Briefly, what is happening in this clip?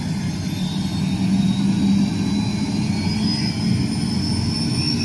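Light two-bladed helicopter spinning up on the ground after start-up: a steady low engine drone, with a whine that rises slowly in pitch as the rotor gathers speed.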